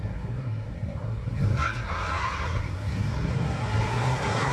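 Two drag-racing muscle cars' engines running at the starting line. About one and a half seconds in, a sudden surge of engine and tyre noise comes in, and it swells again near the end as the cars launch.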